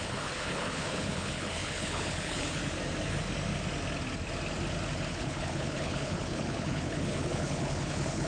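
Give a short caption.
Car-wash pressure washer spraying down a pickup truck's flatbed: a steady hiss of high-pressure water over the constant hum of the wash's pump motor.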